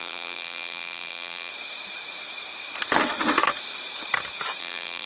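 Night insect chorus of crickets trilling steadily at a high pitch, with a short run of sharp scuffs and clicks about three seconds in.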